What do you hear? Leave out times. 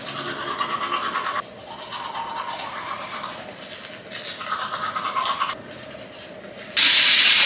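Steady hiss heard in several cut-together pieces.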